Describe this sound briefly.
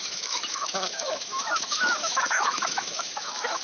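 A flock of chickens, light Brahma hens among them, clucking steadily in irregular overlapping calls while they feed.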